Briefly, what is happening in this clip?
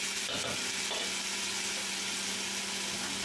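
Diced celery, onions and potatoes sizzling in olive oil in a stainless steel pot, stirred with a wooden spoon, with a few knocks against the pot.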